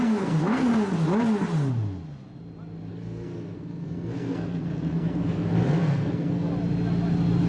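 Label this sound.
race car engine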